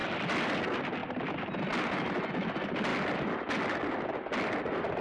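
A team of horses and riders galloping hard together, a dense continuous clatter of hooves and stagecoach wheels, with several sharp cracks standing out across it.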